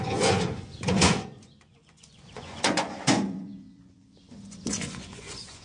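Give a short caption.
Drawers of a steel Craftsman tool chest being pulled open and pushed shut one after another, each slide ending in a knock of metal on metal.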